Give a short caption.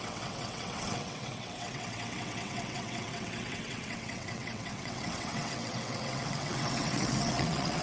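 Diesel engine of a dump truck running.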